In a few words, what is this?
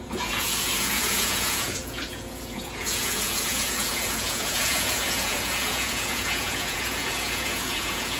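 water tap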